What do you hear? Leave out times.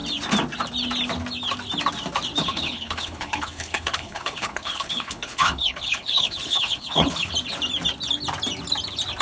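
A brood of chicks peeping constantly, in many rapid, short, high falling chirps, while they feed. Scattered light clicks sound among the peeps.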